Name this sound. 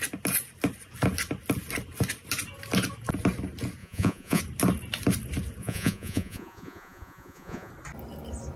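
kitchen utensils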